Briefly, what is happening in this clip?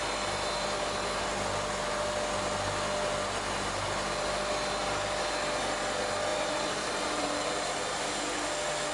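Leadermac LMC 423C four-sided planer running. Its cutter spindles give a steady mechanical noise with a constant high whine.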